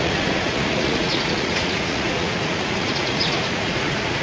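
A line of late-1980s Nissan cars, an F31 Leopard among them, rolling slowly past at walking pace. They make a steady, even noise of engines and tyres with no single car standing out.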